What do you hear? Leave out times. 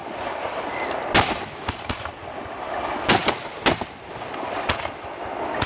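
Aerial firework shells bursting one after another.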